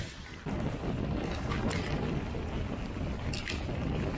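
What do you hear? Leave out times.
Mountain bike riding downhill on a rough dirt and stone track: tyres rolling over the ground and the bike knocking and rattling over bumps, with wind buffeting the microphone.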